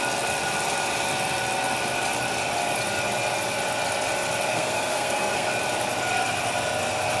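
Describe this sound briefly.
Belt-driven dough sheeter running steadily, its motor and rollers giving a constant hum with several held tones.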